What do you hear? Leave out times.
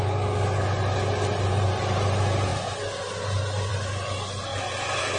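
Case sugarcane harvester and Mahindra Arjun tractor running together while the harvester cuts standing cane.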